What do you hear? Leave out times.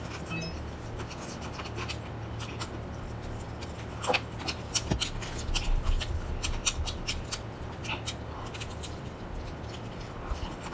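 Close-up eating sounds of crispy battered fried chicken: the crust crackles as it is torn apart by hand, and it is chewed with scattered crunches and clicks. A steady low hum runs underneath.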